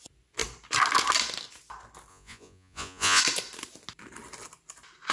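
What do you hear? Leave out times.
Small neodymium magnet balls clicking and clacking as slabs of them are pressed and snapped together, with scraping, rustling slides as the block is pushed into shape.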